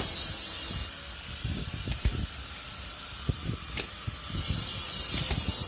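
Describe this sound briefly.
Electric grinder grinding iron.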